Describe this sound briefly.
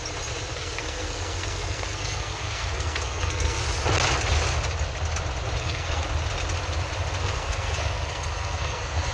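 Car engine and road noise heard from inside the cabin.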